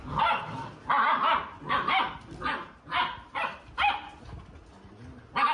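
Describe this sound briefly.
Labrador dogs barking.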